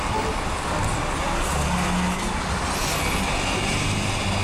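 Loud, steady rumble of road traffic and vehicle noise, heaviest in the low end, with no single engine note standing out.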